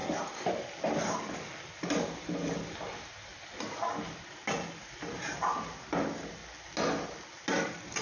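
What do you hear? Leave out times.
Metal spatula scraping and stirring cabbage and potatoes around a metal kadai while the food sizzles in the oil.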